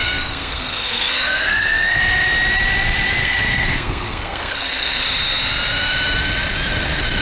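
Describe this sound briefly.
Brushless electric motor and spur-gear drivetrain of a Traxxas E-Revo 1/10 RC truck whining, its pitch rising and falling again and again as the truck speeds up and slows. Underneath is a steady rumble of tyres on asphalt and wind noise.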